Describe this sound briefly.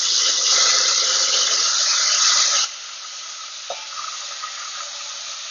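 Chopped ridge gourd pieces, wet from their soaking water, dropped into hot ghee in an aluminium pot and sizzling.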